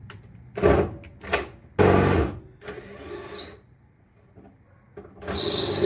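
A few short scraping and knocking bursts from metal parts being handled in the Jeep's tub, then about five seconds in a power drill starts running steadily with a high whine.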